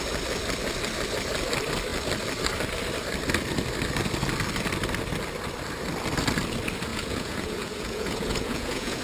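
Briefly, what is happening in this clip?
LEGO train running along plastic track.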